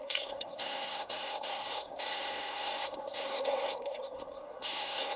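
Airbrush hissing in short bursts as its trigger is pressed and released, several spurts of about a second each with brief pauses between, while fine camouflage outlines are sprayed on a rifle.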